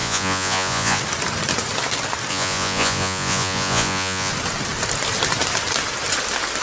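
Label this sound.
rain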